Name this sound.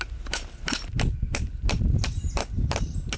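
digging tools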